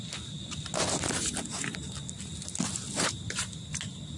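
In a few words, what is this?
footsteps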